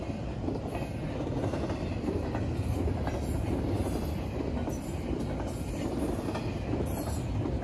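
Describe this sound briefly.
Union Pacific intermodal freight train passing a grade crossing at speed: a steady roar of steel wheels on rail, with quick clicks and clacks as the wheels cross rail joints.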